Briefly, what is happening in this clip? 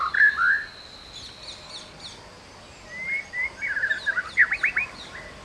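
Several birds chirping and singing in quick bursts of short rising and falling calls.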